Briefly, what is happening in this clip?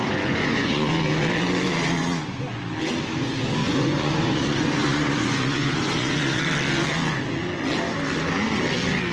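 Motocross bikes' engines revving as they race around the track, several at once, rising and falling in pitch as the riders work the throttle.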